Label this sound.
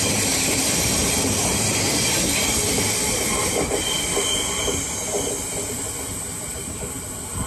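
train wheels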